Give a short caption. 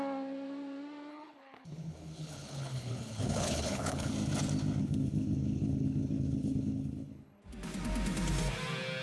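Rally cars on tarmac stages, engines revving hard and changing gear as they pass, in a run of short clips cut together; the first is a Mk2 Ford Escort. The pitch climbs and drops again and again.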